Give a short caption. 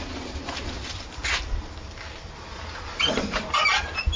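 Scattered clicks and metal knocks from handling a small charcoal-fired outdoor oven and opening its door.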